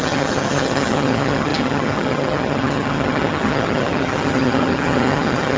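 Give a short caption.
Aircraft tow tractor's engine running steadily as it tows a Boeing 737-800 across the apron.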